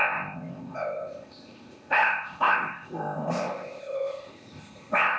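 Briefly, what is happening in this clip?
White Pomeranian puppy barking.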